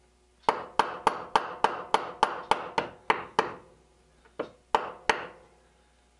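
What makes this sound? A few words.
hammer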